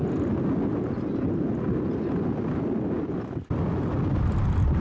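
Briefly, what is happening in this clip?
Safari vehicle driving on a dirt track: steady engine and road noise with wind buffeting the microphone.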